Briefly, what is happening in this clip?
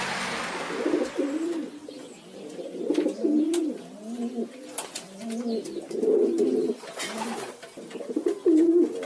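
Pigeons cooing, low repeated coos following one another and overlapping without a break.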